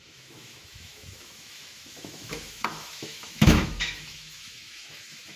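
Apartment entry door's lever handle and latch clicking as the door is opened, then a loud, deep thud about three and a half seconds in as the door shuts.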